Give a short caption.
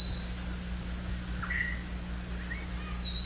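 Birds calling.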